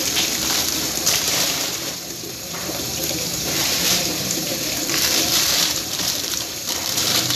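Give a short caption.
Kitchen tap running into the sink while grapes are rinsed under it, the water's rush growing louder in stretches.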